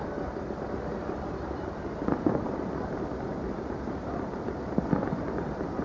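Aerial fireworks bursting in a continuous dense crackle and rumble. A sharp bang comes right at the start, and louder bangs come about two and four and a half seconds in.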